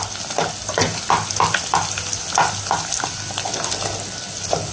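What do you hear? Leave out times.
An egg sizzling in hot oil in a frying pan, stirred and chopped with a wooden spatula.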